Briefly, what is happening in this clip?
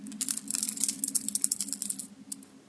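Small heart-shaped confetti sprinkled onto a tabletop.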